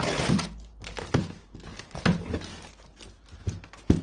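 A cardboard shipping box being opened: a short noisy rip of packing tape being slit along the top at the start, then cardboard flaps rustling and knocking several times as the box is pulled open.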